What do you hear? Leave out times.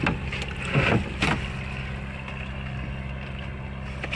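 Steady low hum of an idling boat engine, with intermittent knocks, rattles and splashes as fish are worked out of a wire-mesh fish trap by hand.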